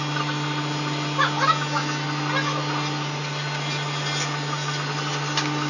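Corded electric hair clippers running with a steady buzz as they cut through hair on top of the head, with a few short rustles and clicks as the comb and clippers move through the hair.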